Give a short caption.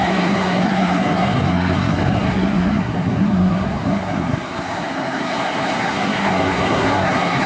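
Kubota combine harvester's diesel engine and machinery running steadily.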